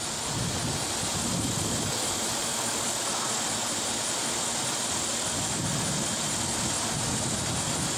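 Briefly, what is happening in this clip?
Steady, high-pitched, finely pulsing insect buzz over outdoor background noise.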